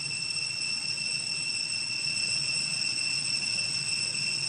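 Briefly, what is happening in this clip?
Steady, high-pitched insect drone that holds one unchanging tone throughout.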